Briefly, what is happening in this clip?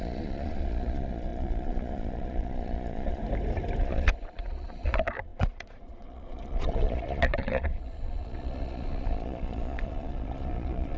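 Muffled underwater rumble and water noise picked up by a submerged camera, with a few short bursts of knocking and rushing noise.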